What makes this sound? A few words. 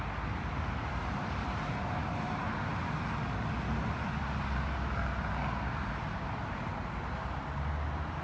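traffic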